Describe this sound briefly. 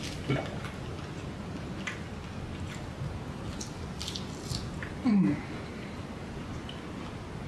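A person eating.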